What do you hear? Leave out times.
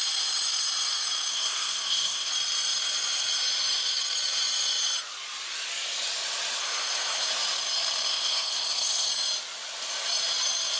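Handheld angle grinder with a cutting disc running at full speed and cutting into a wall along a marked circle: a loud, steady high whine with grinding.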